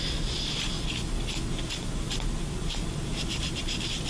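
Scratchy marking strokes on fabric: a few separate short strokes about halfway in, then a quick run of small strokes near the end.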